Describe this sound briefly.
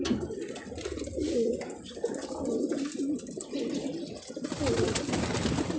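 Many racing pigeons cooing, their low wavering coos overlapping throughout.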